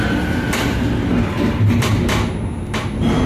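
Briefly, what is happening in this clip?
Hyundai WBST 2 passenger elevator car heard from inside.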